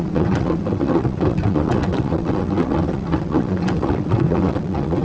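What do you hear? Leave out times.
LG TurboWash front-loading washing machine's drum turning during the fill stage, wet cotton laundry tumbling and sloshing through the water with a dense patter of splashes and small knocks over a steady low hum.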